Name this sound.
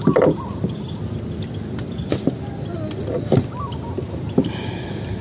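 wooden boat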